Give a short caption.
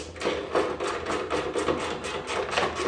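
Ratchet wrench turning a bolt out of the motorcycle's rear fender brace.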